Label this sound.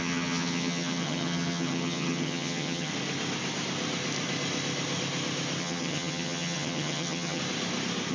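motorcycle engine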